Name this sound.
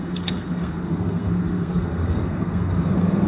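trolling motor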